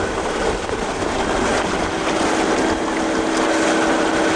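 Wind buffeting the microphone and choppy water splashing along a sailing yacht's hull, over the steady drone of the yacht's inboard engine.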